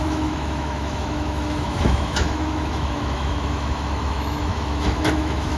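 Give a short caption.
Peterbilt 337 garbage truck with a New Way Viper rear-loader body.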